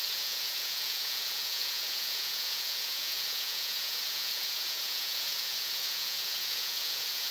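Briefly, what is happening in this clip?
Shallow water running over stone steps in a rocky channel: a steady rushing splash with no let-up.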